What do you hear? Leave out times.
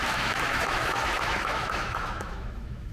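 Audience applauding.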